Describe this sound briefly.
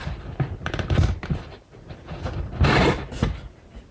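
Plywood rocket fins being worked out of their slots by hand: wood rubbing and scraping against wood, with a few light knocks between stretches of scraping.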